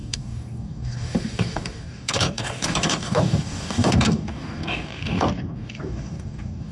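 Knocks, rattles and rustling as a freshly netted saugeye is handled in a landing net in a small fishing boat, with a quick run of clattering in the middle, loudest just past three and a half seconds in.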